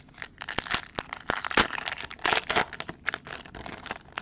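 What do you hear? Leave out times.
Foil trading-card pack wrapper being torn open and crinkled by hand.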